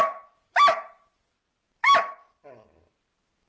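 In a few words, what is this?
dog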